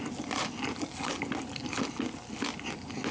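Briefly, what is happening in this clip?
Close-up chewing of a crisp pollock-roe baguette: its crust crunches and crackles in quick, irregular snaps.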